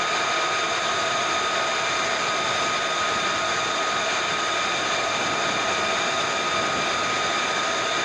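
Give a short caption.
F-35B's jet engine running at ground idle during hot loading: a steady rushing noise with a steady high-pitched whine, unchanging throughout.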